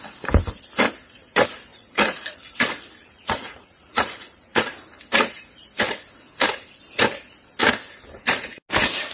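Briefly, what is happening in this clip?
Bamboo being struck over and over with a hand tool.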